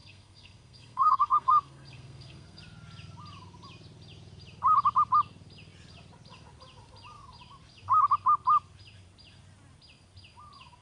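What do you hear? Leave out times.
Female zebra dove calling to attract a male.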